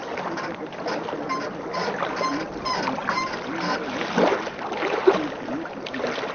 Lithuania, Dusetos, at the lake Sartai
at the lake Sartai, birds fighting for place on abandoned pontoon bridge, the sound of rusty pontoons, some old women chattering
17 April 2011, 17:00